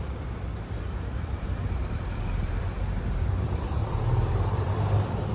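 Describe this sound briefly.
Street traffic.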